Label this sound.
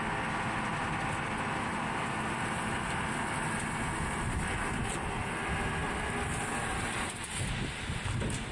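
dump truck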